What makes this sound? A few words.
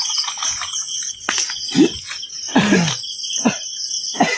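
cricket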